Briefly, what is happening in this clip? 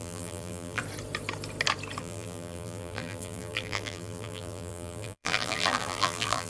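Water trickling and dripping, in irregular clusters of small splashes and pops over a steady low hum.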